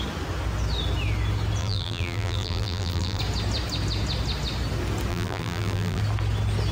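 A songbird calling: a few high downward-slurred whistles, then a fast trill of about a dozen notes. Under it runs a faint steady low hum, with a couple of light clicks near the end.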